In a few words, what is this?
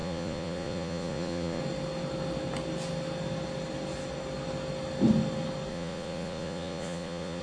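hum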